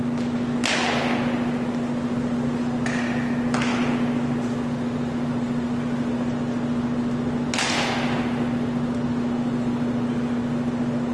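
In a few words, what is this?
drill stamps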